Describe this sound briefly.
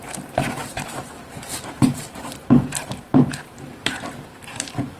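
Sticky glue-and-contact-solution slime being stirred and squished by hand in plastic bowls, giving irregular wet clicks and small pops.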